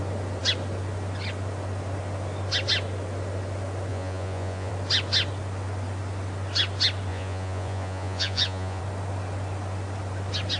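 A bird calling repeatedly with short, sharp, high notes, mostly in quick pairs, every second and a half to two seconds. A steady low hum runs underneath.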